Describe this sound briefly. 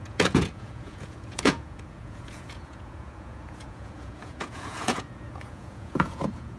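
A VHS cassette and its case being handled: sharp plastic clacks and knocks.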